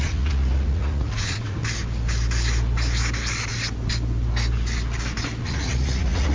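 A marker pen writing on a paper flip chart: short, irregular strokes of scratching and rubbing as the letters are drawn, over a steady low hum. A short knock comes near the end.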